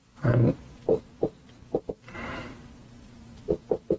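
Dry-erase marker writing on a whiteboard: faint short ticks and taps as the letters are drawn, a brief stroke hiss near the middle, and one slightly louder short sound about half a second in.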